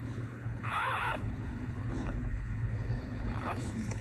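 A newborn American bully puppy gives one short, wavering whimper about a second in, over a steady low hum.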